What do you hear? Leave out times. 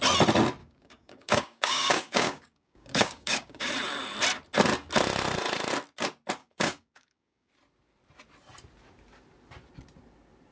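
Power drill-driver driving screws into a wooden strip in several short runs, the motor's whine wavering in pitch as it loads up. Clicks and knocks of parts being handled come between the runs.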